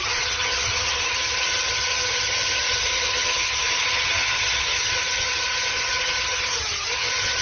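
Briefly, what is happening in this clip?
Electric drill spinning a plastic scrub brush on a wet tile floor through a PVC-pipe shaft.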